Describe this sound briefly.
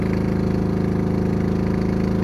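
Small fishing boat's engine running steadily under way, a constant even drone.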